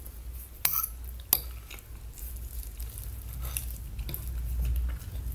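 A fork clicking against a plate a few times, over a steady low rumble.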